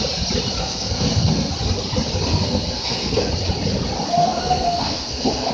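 Waterfall running: a steady rush of falling water with a low, uneven rumble beneath it.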